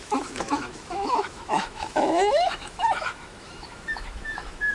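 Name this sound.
dog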